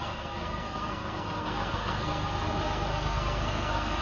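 Norfolk Southern diesel freight locomotives approaching, their engine rumble growing steadily louder as the lead unit draws level.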